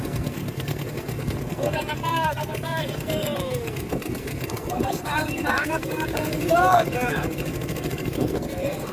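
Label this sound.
crowd cheering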